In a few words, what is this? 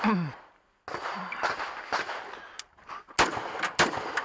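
handgun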